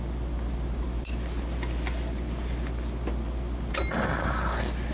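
Wooden chopsticks clicking against a ceramic plate while tearing into a chive pancake, with one sharp click about a second in. Near the end another click comes, then a brief soft rustling as a torn piece is pulled away.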